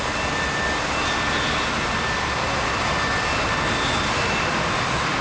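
Steady outdoor background noise that swells slightly around the middle, with a few faint thin high tones over it.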